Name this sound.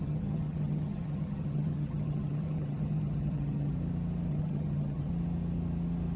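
truck engine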